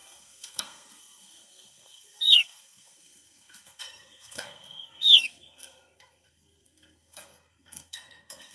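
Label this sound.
white-eye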